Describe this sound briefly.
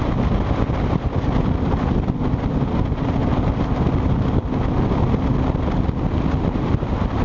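Kawasaki Vulcan 2000's 2-litre V-twin engine running steadily as the motorcycle cruises along, mixed with wind rushing over the chest-mounted microphone and road noise.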